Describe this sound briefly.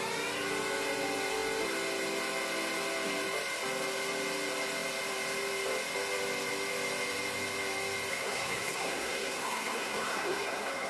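CNC lathe spindle drive whining.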